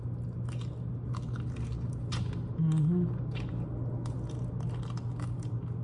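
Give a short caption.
Close-miked eating of broiled shrimp: chewing and crunching, with many small sharp clicks and crackles scattered throughout.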